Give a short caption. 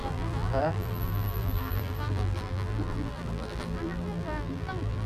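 Small motorcycle engine running while riding.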